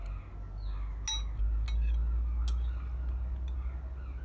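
Metal spoon clinking against a bowl: one sharp, ringing clink about a second in, then a few lighter taps, over a steady low hum.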